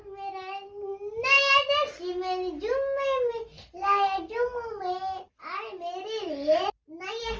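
A young girl singing a short tune in phrases of held notes that rise and fall, with brief pauses between phrases.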